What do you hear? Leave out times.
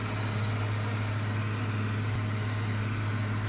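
Tractor engine running steadily while pulling a hay mower through ryegrass, a constant low drone that barely changes.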